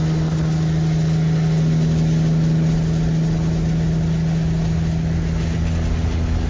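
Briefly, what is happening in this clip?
Semi-truck diesel engine running steadily at highway speed, with road noise, heard from inside the cab: a steady low drone.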